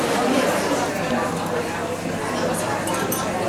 Rotterdam, Westblaak, Cinerama Lounge - Cinerama Lounge
People having drinks & after-movie talks, in the lounge of the Cinerama movie theater.
Rotterdam, The Netherlands, March 2010